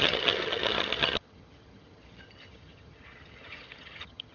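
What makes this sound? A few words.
pouring cereal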